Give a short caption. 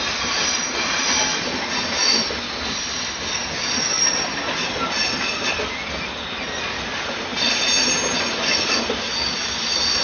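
Railway wheels squealing on the curves and points of a station approach: high-pitched squeals that come and go over a steady rolling rumble, with occasional clicks of wheels over the points.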